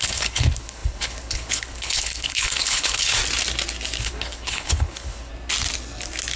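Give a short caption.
Foil wrappers of Topps Series 1 trading-card packs being torn open and crinkled by hand, with cards handled in between: irregular crackling and rustling over a steady low hum.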